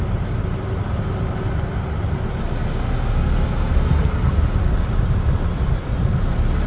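Low, steady rumble of a garbage truck's engine as the truck drives away down the road.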